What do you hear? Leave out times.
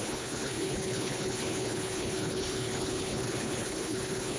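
Quick Jet AV-2516 CNC machining center finish-milling with a 6 mm cutter at 8000 rpm: a steady hiss of spindle and cutting with a steady whine held under it.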